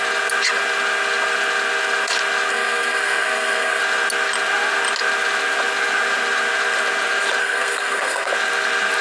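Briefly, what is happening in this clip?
Close-up eating sounds of oden: wet chewing and squishing of fish cake, with scattered sharp clicks of wooden chopsticks against the glass bowl.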